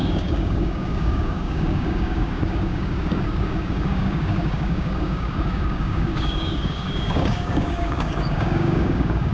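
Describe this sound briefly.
Steady low rumble of a car driving through city traffic: engine and road noise, with a few short high-pitched tones now and then.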